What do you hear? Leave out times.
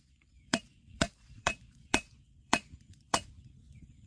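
Steel cleaver chopping a fibrous root on a thick wooden stump block.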